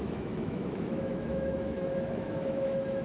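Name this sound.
train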